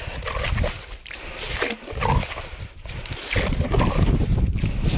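Crunching and scraping of snow and thin skim ice as a freshly drilled ice-fishing hole, already starting to freeze over, is cleared with a plastic ice skimmer. The crunching is irregular at first and grows louder and denser from about three and a half seconds in.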